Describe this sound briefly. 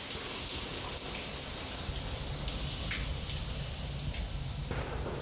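Shower running: water spraying and splashing onto tiles, with scattered drip ticks.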